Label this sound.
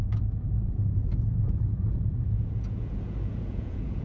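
car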